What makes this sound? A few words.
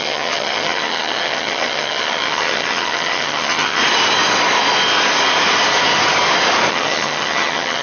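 bus engine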